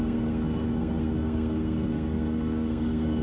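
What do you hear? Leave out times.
Boeing 737-500's CFM56 turbofan engines during the climb after takeoff, heard from inside the cabin over the wing: a steady drone with several even humming tones over it.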